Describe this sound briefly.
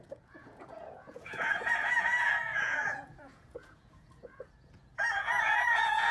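Gamefowl roosters crowing one after another, about nine crows in all.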